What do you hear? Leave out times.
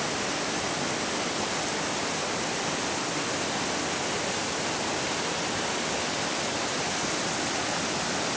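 Stream water rushing steadily, an even, unbroken noise with no change in level.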